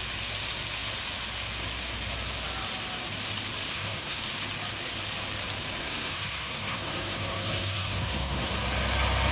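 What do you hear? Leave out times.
Hand-held Neon Morning Glory firework stick burning with a steady hiss and sizzle as it throws sparks.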